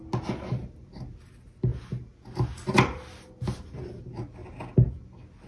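Scissors snipping through the corners of a thick stack of cotton fabric and batting: several short snips about a second apart, with fabric rustling against the cutting mat between cuts.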